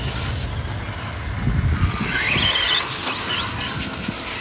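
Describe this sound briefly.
Electric radio-controlled cars running, with high-pitched motor whine and tyre squeal coming and going.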